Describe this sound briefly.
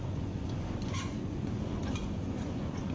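Semi truck's diesel engine running steadily.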